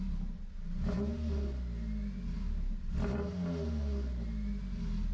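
Honda Civic Type R FN2 engine idling and blipped twice, revs rising and falling about two seconds apart, heard through a Japspeed cat-back exhaust with the rear bumper off.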